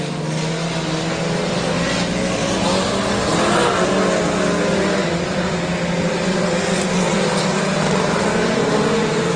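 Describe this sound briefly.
Ministock dirt-track race cars' four-cylinder engines running around the oval, the pitch rising and falling as cars pass and rev.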